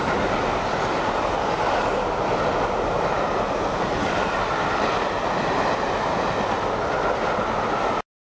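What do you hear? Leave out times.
Coaches of an express train passing close by at speed: a loud, steady rush of wheels on rail.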